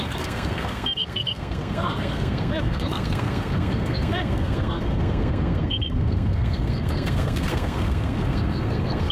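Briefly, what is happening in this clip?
Wind buffeting the microphone over a steady outdoor rush of river water.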